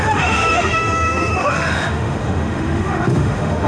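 An animal's long drawn-out call lasting nearly two seconds, over steady outdoor background noise, followed by a sharp knock about three seconds in.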